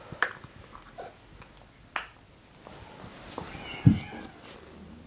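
A cat meows once, briefly, about three and a half seconds in, with a dull thump at the same moment; a few sharp clicks from handling come before it.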